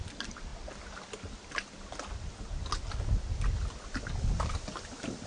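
Wind gusting on the microphone in low rumbling swells, with many irregular light clicks and taps scattered over it.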